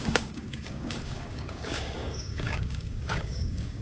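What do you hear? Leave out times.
Footsteps and rustling through long grass and undergrowth.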